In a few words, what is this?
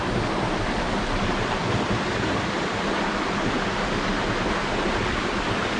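rushing noise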